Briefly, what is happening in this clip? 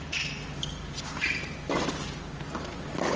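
Tennis rally on a hard court: a serve.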